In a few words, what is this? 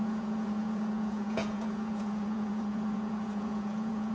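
MIG welder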